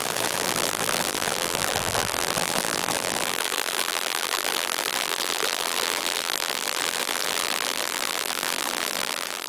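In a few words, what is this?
river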